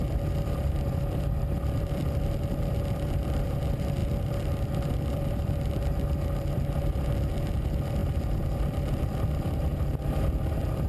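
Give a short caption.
Yamaha Fazer 250's single-cylinder four-stroke engine running steadily at cruising speed, heard from the rider's position with heavy wind rush from riding at about 70 km/h.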